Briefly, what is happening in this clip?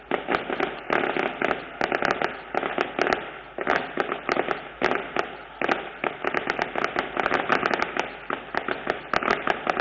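Firecrackers going off in a long, rapid run of sharp bangs.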